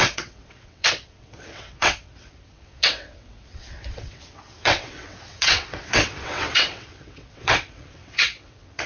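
A wall light switch clicking on and off repeatedly, about eleven sharp clicks at uneven intervals roughly a second apart.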